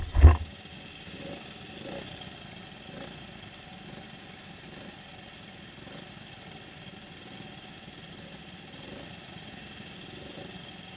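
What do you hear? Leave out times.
A pack of motorcycles idling together, a steady engine drone. Three loud sharp thumps break through it.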